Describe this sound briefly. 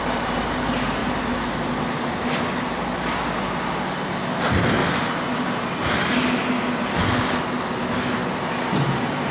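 CNC wood router spindles.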